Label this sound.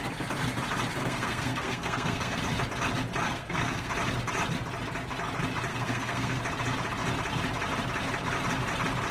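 diesel truck engine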